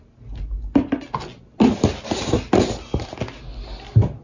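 Plastic knocks and taps from a protein shaker bottle, its lid and scoop being handled as a scoop of protein powder goes in: four sharp knocks about a second apart, with a rustle in the middle.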